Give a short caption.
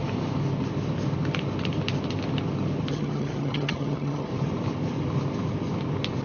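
Small foam paint roller being rolled over a frame with wet black paint, a soft, steady squishing with a few faint ticks.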